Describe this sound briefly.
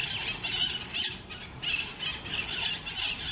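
Maritaca parrots screeching in rapid runs of shrill calls, in four bouts.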